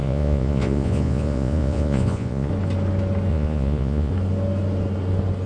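An engine running steadily at a constant pitch, with a few short knocks or clatters over it, about half a second in and again near the end.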